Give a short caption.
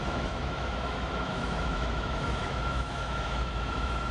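Washington Metro 7000-series subway train pulling into the station and slowing along the platform: a steady rumble with motor whine that slowly falls in pitch as the train decelerates.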